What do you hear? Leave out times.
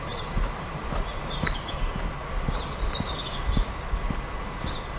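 Small songbirds chirping and calling over and over, with short quick notes, some sliding down in pitch. Underneath, low soft thuds of footsteps walking on a tarmac lane.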